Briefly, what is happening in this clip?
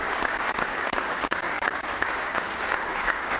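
A hall audience applauding steadily.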